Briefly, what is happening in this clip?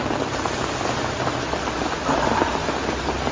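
Steady rain falling and pattering on a fabric tent canopy overhead, with a low steady hum underneath.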